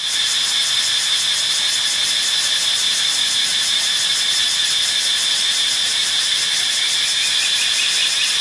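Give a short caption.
Evening insect chorus, a steady high-pitched drone.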